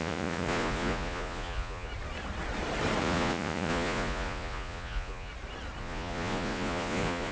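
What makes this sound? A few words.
ocean waves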